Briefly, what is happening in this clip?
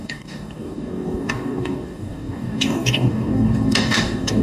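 Butane gas canister being fitted into a portable card-type gas stove's connector: a series of small metal clicks and scrapes.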